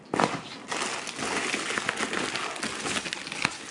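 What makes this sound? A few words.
plastic bag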